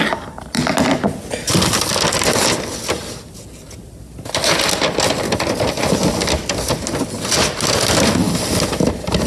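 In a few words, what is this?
wrapping paper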